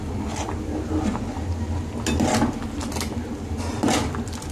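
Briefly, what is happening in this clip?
Perforated steel spoon stirring thick dal in a pot, knocking and scraping against the pan a few times.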